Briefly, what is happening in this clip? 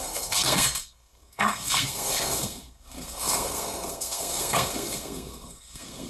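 Golf balls rolling and grinding on concrete under a 750 lb Browning Pro Steel gun safe as it is shoved along in short pushes, with a few sharp clacks and scrapes.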